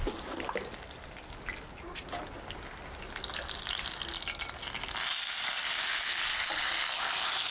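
Flattened chicken frying in fat in a cast-iron skillet: a steady sizzle with scattered pops and clicks, growing louder about five seconds in.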